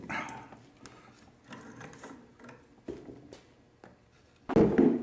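The crankshaft of a freshly assembled Ingersoll Rand 242 air compressor being turned over by hand with pliers. The pump's internals give bursts of mechanical clicking and clatter as it turns, with the loudest clunk about four and a half seconds in.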